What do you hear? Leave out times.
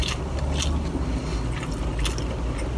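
Plastic fork clicking and scraping in a foam takeout container, with mouth-noise chewing, many small irregular clicks over a low steady hum.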